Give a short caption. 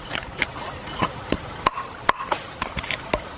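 Knife scraping the scales off a whole fish on a wooden cutting board: irregular sharp clicks and short scrapes as the blade rasps the scales and taps the board.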